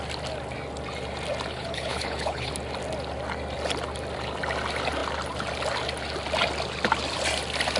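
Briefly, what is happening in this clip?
Small sea waves lapping and sloshing right at the microphone, a steady watery trickling over a constant low rumble, with a few brief sharper splashes.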